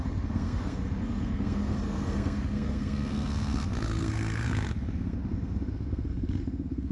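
Can-Am Outlander 570 ATV's V-twin engine running steadily under way, its pitch shifting a little with throttle. It cuts off suddenly near the end.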